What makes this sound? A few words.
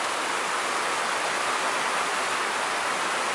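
water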